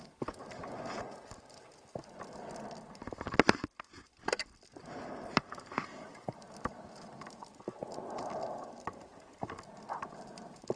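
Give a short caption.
Scuba diver breathing through a regulator underwater.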